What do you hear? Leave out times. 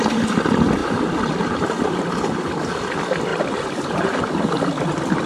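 Water running steadily, with a trickling sound.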